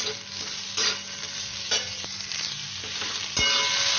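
Vegetables sizzling in hot oil in a metal kadhai, with a spatula knocking and scraping against the pan about once a second. Near the end there is a sharp metallic clank with a brief ring, and the sizzle gets louder as shredded cabbage goes into the pan.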